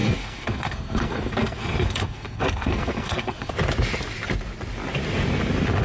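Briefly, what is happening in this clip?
Someone settling into a car's driver seat.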